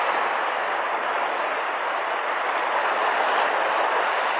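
Steady rushing wash of the sea against a rocky shore, an even hiss with no distinct splashes or breaks.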